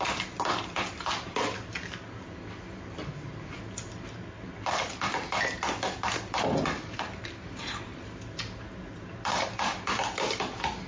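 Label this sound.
food container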